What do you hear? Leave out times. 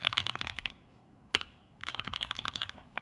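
Typing on a mechanical keyboard fitted with JWK ALS linear switches lubed with Krytox 205g0, under EnjoyPBT Dolch Orange keycaps on a GEON F1-88 aluminium board with an FR-4 plate and foam. Fast, continuous keystrokes broken by a few brief pauses.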